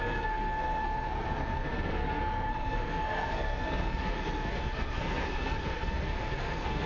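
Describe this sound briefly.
Steady running noise of a paddle steamer under way: a low rumble of engine and paddles with a constant high whine, over water rushing along the hull.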